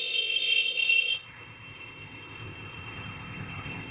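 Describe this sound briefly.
Road traffic passing, with a vehicle horn.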